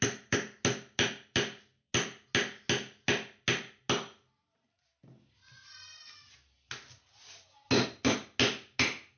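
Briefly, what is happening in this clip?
Hammer lightly tapping a new ball bearing into its seat in a ceiling fan motor's end cover.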